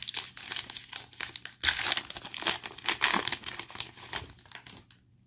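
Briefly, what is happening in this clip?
Foil wrapper of an Illusions football trading-card pack crinkling and tearing as it is opened by hand.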